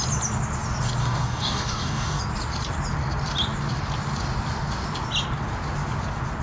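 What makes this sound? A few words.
bird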